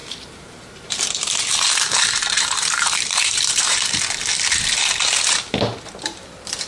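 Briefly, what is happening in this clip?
Rummaging for AA batteries and getting them out of crinkly packaging.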